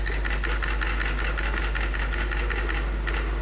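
Computer keyboard keys clicking in a fast, even run for about three seconds, then one more click, over a steady low electrical hum.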